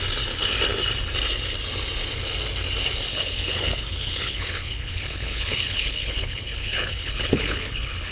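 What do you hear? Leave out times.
Foaming coil cleaner being sprayed onto a dirty HVAC evaporator coil: a steady hiss, with a few small clicks and knocks from handling.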